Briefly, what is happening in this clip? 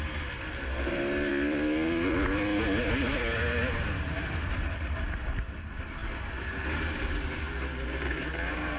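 1985 Honda CR250R's 250 cc two-stroke motocross engine at race throttle, revving up and dropping back in repeated rising sweeps.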